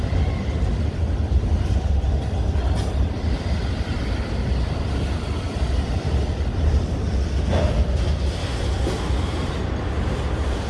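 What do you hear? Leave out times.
Freight train of autorack cars rolling past with a steady low rumble.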